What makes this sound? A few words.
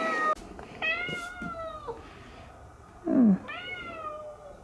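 cat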